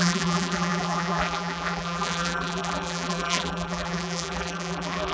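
A pack of touring race cars passing at full throttle, several engines at high revs at once, slowly growing fainter as the field moves away.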